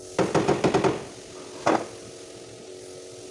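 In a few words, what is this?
hammer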